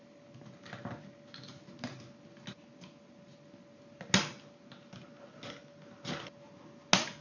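Wooden model-kit pieces being handled and fitted together: a series of irregular small clicks and knocks, with two sharper knocks about four and a half and seven seconds in.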